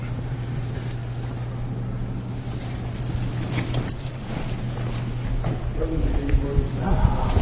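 A restraint chair is wheeled along a hard corridor floor amid officers' footsteps, with scattered clicks and knocks over a steady low hum. Muffled voices come in near the end.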